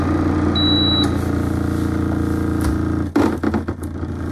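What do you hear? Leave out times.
Home-made thermoacoustic engine of stacked tin cans running with a steady low hum.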